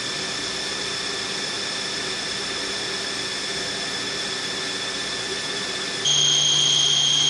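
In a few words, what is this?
milling machine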